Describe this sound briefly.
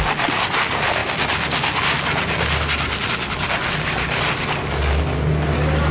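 Hands scrubbing a thick shampoo lather through wet hair and scalp: a dense, wet crackling of foam and hair rubbed close to the microphone.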